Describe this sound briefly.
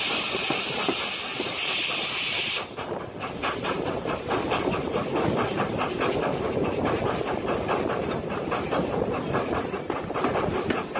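GWR King-class four-cylinder 4-6-0 steam locomotive 6023 King Edward II working a train, heard from a carriage window.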